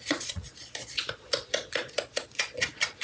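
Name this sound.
sponge dauber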